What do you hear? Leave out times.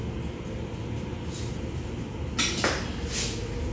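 Light kitchen handling over a steady low hum.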